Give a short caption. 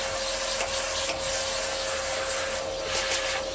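Canister vacuum cleaner running with a steady whine while its hose nozzle sucks up sawdust from a carpeted board.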